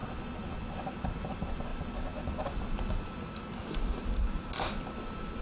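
Steady low background hum with faint scattered ticks, and one sharp click a little before the end.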